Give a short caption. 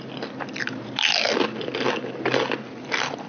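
Close-miked chewing of crispy fried food.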